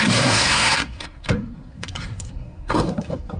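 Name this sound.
power tool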